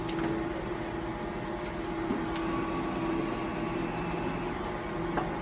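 Steady machine hum from equipment in the room, with a few faint clicks and taps.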